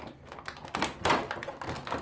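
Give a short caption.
Clear plastic blister tray crackling and clicking as an action figure is worked out of it with its rubber bands still on: an irregular racket of sharp plastic clicks and crinkles.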